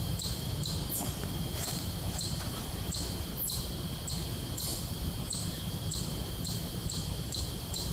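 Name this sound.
insect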